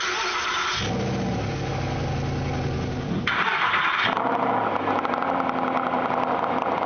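Mercedes-Benz SLS AMG's 6.2-litre V8 cold-starting: it catches just under half a second in and then runs steadily and loudly at idle as it warms up.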